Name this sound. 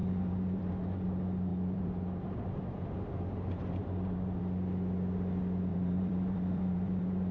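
truck engine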